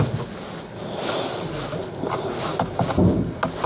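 Several faint, sharp clicks spread over a few seconds: the buttons on a Renault ZOE's steering wheel being pressed to scroll through the instrument-cluster screens.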